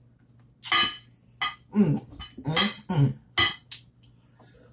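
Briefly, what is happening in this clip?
Cutlery clinking and knocking against dishes while eating: about a dozen short, irregular clicks and clatters.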